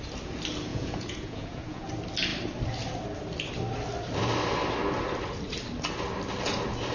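Close-up eating sounds: fingers mixing rice and curry on steel plates, with small wet clicks, squelches and mouth smacks. There is a longer wet rustle a little past the middle.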